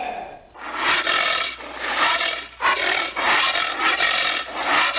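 Giant anteater calling. A pitched call falls in pitch and fades out at the start, then comes a run of five noisy calls, each under a second long, about a second apart.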